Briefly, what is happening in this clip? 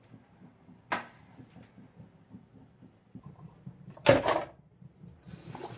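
Dishes and a metal baking pan knocking in a stainless steel sink: a few sharp clatters.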